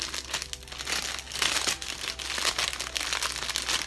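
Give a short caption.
Thin clear plastic packaging bag crinkling as it is pulled open and handled, a continuous run of irregular crackles and rustles.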